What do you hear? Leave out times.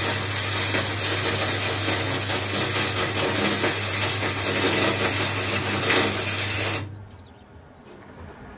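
MIG welder arc crackling on steel.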